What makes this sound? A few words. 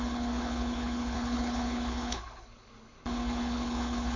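drill press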